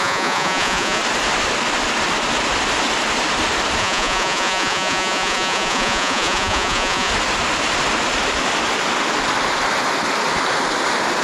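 A stream running steadily: a continuous, even rush of flowing water.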